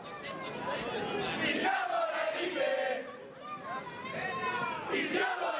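A crowd of marching carnival orange throwers shouting and chanting together, with loud drawn-out shouts about two seconds in and again near the end.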